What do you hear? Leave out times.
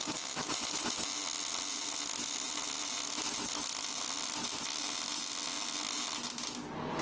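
Electric arc welding of the pickup tube onto a big-block Chevy oil pump.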